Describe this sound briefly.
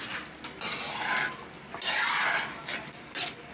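A metal ladle stirring and scraping through a wok of eggplant and minced pork as the sauce thickens with cornstarch, with sharp knocks of the ladle against the pan and a light sizzle.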